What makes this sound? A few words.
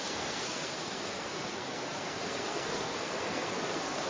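wind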